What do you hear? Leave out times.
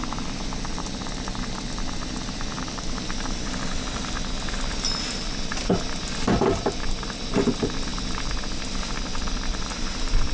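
Water boiling, bubbling and hissing steadily.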